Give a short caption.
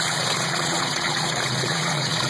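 Water trickling steadily into a small garden pond.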